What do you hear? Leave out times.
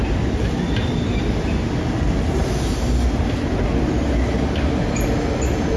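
Train running on the tracks: a steady rumble.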